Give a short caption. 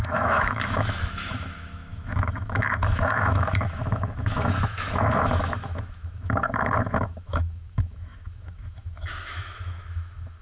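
Rumbling handling and wind noise on a camera mounted on a paintball marker.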